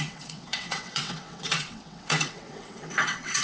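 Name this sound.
engine cylinder block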